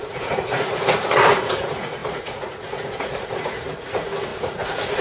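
Long cardboard box being handled: one sharp knock about one and a half seconds in, then quiet rustling and scraping of cardboard as its end flap is opened.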